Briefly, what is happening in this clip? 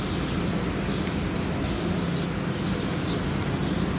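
Outdoor ambience: a steady low hum under faint, irregularly repeated high chirps.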